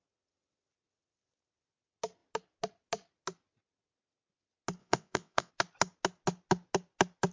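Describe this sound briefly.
Axe blade chopping notches into a spruce log, cut so the log catches more easily.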